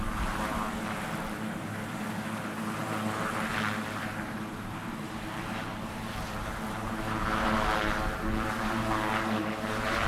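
Marine One, a Sikorsky VH-3D Sea King helicopter, sitting on the ground with its twin turboshaft engines running and its main rotor turning. A steady turbine whine runs under the rotor noise, which swells about four seconds in and again more strongly around eight seconds.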